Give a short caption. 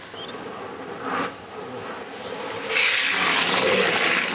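Longboard urethane wheels sliding on asphalt as riders drift a corner.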